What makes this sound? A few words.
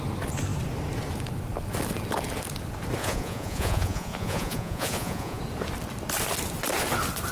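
footsteps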